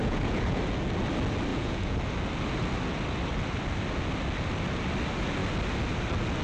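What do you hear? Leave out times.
Loud wind rushing over the microphone of a camera carried on a paraglider in flight, a dense, steady roar with no voices.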